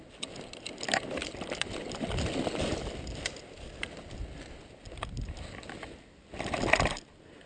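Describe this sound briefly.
Rustling and scraping as a person moves through long grass and brush in camouflage gear, with scattered sharp clicks and knocks from the gear and rifle.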